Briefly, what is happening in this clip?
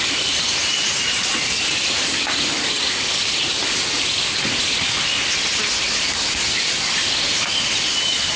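Forest ambience.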